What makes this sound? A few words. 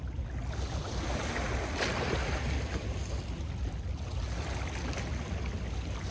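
lake waves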